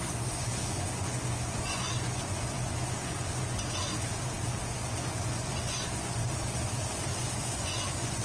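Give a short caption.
Filet mignon searing in fat in a stainless frying pan, with a steady sizzle.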